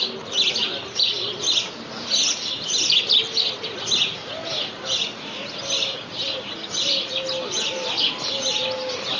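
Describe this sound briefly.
Many small birds chirping busily in quick succession.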